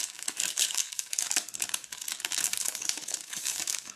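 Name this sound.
foil wrapper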